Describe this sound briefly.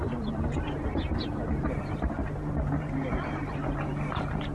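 Grey horse cantering on a sand arena: an irregular run of soft hoofbeats, with faint voices in the background.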